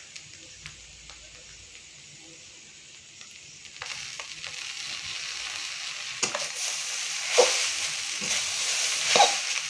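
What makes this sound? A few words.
frying pan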